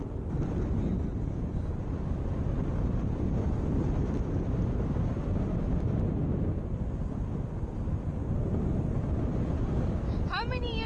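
Steady wind rushing over the microphone of a camera carried on a tandem paraglider in flight. About ten and a half seconds in, a person's voice briefly rises above it.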